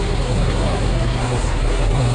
Brussels, Place de Moscou, Real Democracy Now Camp, unmounting the camp.
Saint-Gilles, Belgium, 17 June